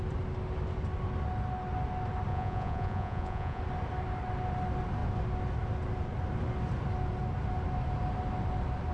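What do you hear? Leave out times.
Inside a DAF truck's cab: a steady drone of diesel engine and road noise with a steady hum while cruising.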